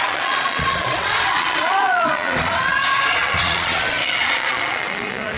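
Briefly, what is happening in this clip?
A volleyball rally on a hardwood gym court: the ball is hit with dull thuds several times, sneakers squeak briefly on the floor, and players and spectators shout over a steady crowd murmur, all echoing in the large hall.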